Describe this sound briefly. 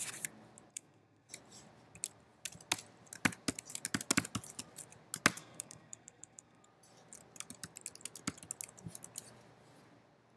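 Typing on a computer keyboard.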